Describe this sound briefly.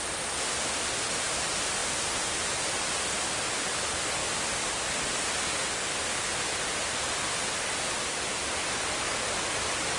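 Steady rush of water falling in a continuous sheet down the granite walls of the 9/11 Memorial reflecting pool into the basin.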